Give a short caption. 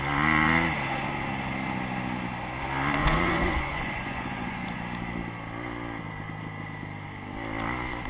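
Dirt bike engine revving up and down repeatedly while riding a rough trail.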